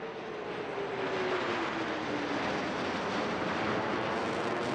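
Two F-15C Eagle fighters, each with twin Pratt & Whitney F100 turbofans, making a loud, steady jet roar as they pass overhead in formation. A whine in the roar slides down in pitch over the first few seconds as they go by.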